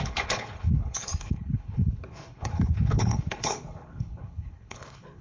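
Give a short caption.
Irregular clicks, taps and knocks of hand tools on metal parts being worked.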